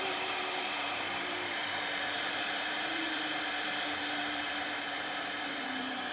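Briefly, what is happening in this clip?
CNC wood router at work, its spindle running together with the dust collector and the water-ring vacuum pump that holds the panel down: a steady, dense whirring with a low hum that sinks a little in pitch, easing slowly in level.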